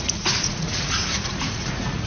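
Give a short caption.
Dry leaf litter rustling and crackling as a baby monkey walks and shuffles through it.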